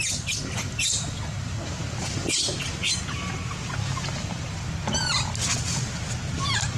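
Baby macaque squealing: short high-pitched cries over several seconds, with a quick string of chirps about five seconds in. A steady low hum runs underneath.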